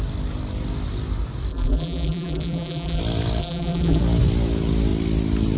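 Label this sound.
locomotive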